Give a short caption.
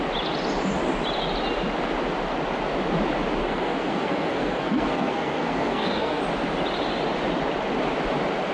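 River running high in flood, a steady rush of water over the riffles.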